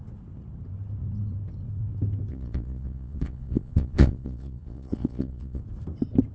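Hand tools clicking and knocking while working fuel-hose clamps loose under a car, in scattered taps with a few sharper knocks around the middle, over a low rumble.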